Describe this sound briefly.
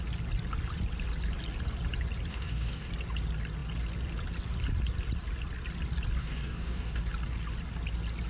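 Shallow water trickling and pouring through a small concrete culvert, in a steady flow with a few briefly louder splashes.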